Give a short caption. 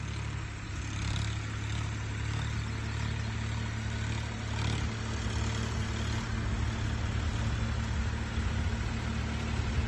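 Swaraj 963 FE tractor's diesel engine running steadily as the tractor ploughs a field.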